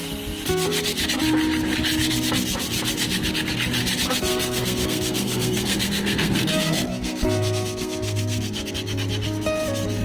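Hand sanding of a painted car spoiler with coarse P100 sandpaper: rapid back-and-forth rubbing strokes that fade out about six and a half seconds in.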